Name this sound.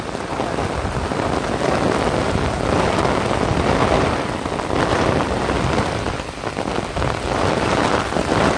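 rain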